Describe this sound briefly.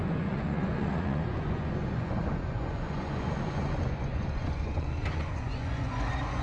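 John Deere 8430 tractor's six-cylinder diesel engine running as the tractor travels on the road, with heavy wind noise on the microphone.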